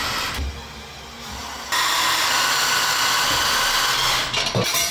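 Electric winch motor running under load as it reels in its wire rope to hoist a heavy auger: a steady motor noise that cuts in sharply about two seconds in and runs for about two and a half seconds before dying away.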